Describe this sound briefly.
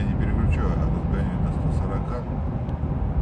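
Steady, low drone of a Toyota Land Cruiser Prado 150's 2.8-litre turbodiesel and its tyres on the road, heard inside the cabin while cruising at highway speed in top gear.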